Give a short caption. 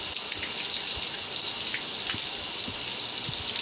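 Water from a garden hose spray nozzle hissing and splashing steadily on a gas grill's lid, with drips and patter running off the metal.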